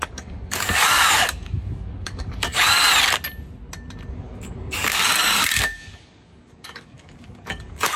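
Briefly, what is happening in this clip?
Milwaukee Fuel brushless cordless impact wrench running on the bolts that hold a truck brake rotor to its hub.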